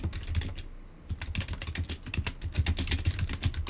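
Typing on a computer keyboard: a quick, continuous run of key clicks with a brief pause about a second in.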